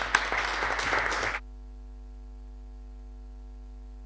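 A small group applauding, hand claps that cut off abruptly about a third of the way in. After that only a steady electrical mains hum is left.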